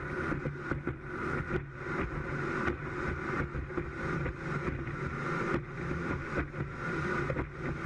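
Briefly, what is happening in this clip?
Speedboat engines running steadily at high speed, with wind buffeting the microphone in rapid gusts.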